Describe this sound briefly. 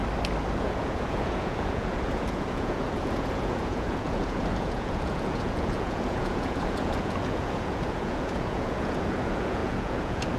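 Fast-flowing, muddy river rushing steadily over rocks, with a few faint clicks.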